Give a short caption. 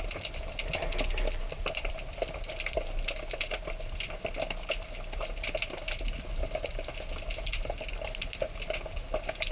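Underwater ambience heard through an action camera's housing: a steady hiss with a dense, fine crackle of tiny clicks.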